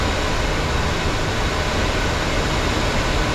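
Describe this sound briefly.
Steady cockpit noise of a Boeing 737-800 in flight, a deep even rush of airflow and engines, with a few short clicks scattered through it.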